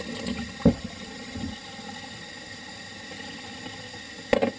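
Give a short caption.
Hands working a dirt bike's air filter out of its plastic airbox: scattered scrapes, clicks and knocks.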